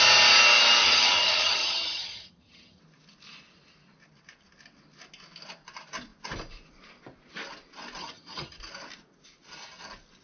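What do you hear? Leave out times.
Angle grinder cutting through the old mild-steel exhaust pipe.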